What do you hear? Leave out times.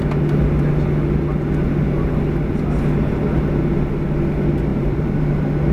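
Boeing 737-800 cabin during taxi, heard from a seat over the wing: the CFM56-7B engines at taxi power and the cabin air give a steady low rumble with a constant hum.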